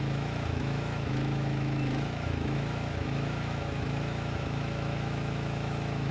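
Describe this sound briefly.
QH12 mini excavator's engine running steadily while its grapple lifts and moves a tree trunk.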